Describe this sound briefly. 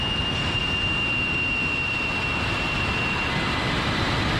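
Ramjet motor firing on a static test stand.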